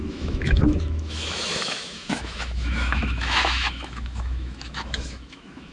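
A single sharp knock about half a second in, then rustling and shuffling handling noises over a low steady hum.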